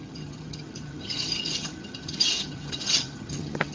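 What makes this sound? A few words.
handling noise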